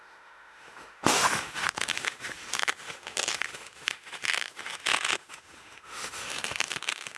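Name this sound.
handling noise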